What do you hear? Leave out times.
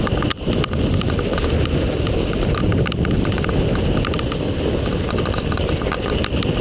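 Mountain bike ridden over fresh, loosely packed snow on a rooty, rocky trail.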